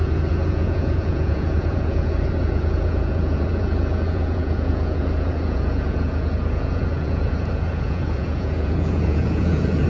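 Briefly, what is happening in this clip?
Hino 300 Series truck's diesel engine idling steadily.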